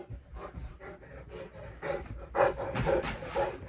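Large Newfoundland dog panting close to the microphone, rhythmic breaths that grow louder about halfway through.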